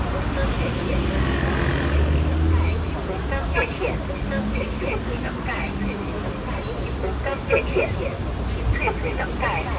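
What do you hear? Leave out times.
Busy city street.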